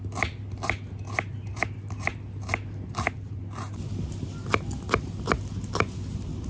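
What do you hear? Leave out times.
Kitchen knife chopping garlic on a wooden cutting board.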